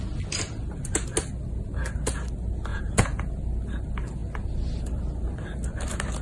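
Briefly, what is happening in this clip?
Golden retriever puppy's paws pressing and tapping the keys of a laptop keyboard: a run of irregular key clicks and taps.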